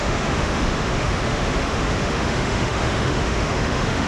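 River water spilling over a low dam, a steady, loud rush of white water with no let-up.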